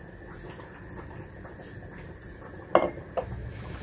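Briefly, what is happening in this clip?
A cooking utensil clinking and scraping lightly in a frying pan as chopped onion and peppers cook in olive oil.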